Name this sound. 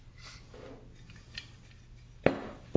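metal tank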